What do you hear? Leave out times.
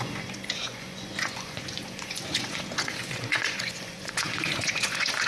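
Pit bull biting and chewing a piece of raw meat held in a hand.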